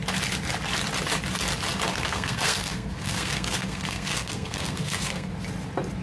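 Crinkling and rustling of wrapping or packaging being handled, an irregular run of crackles that eases off near the end.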